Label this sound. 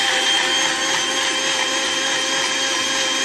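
blender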